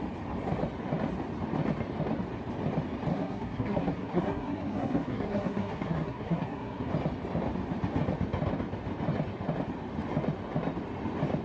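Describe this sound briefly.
Express train of LHB passenger coaches passing close by at speed, wheels clicking over the rail joints in a steady, rapid clickety-clack under a continuous rumble and rush of the moving rake.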